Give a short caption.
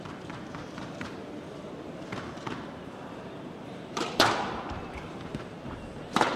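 Squash rally on a glass court: a dozen or more sharp cracks of racket strikes and the ball hitting the walls, with short squeaks of shoes on the court floor.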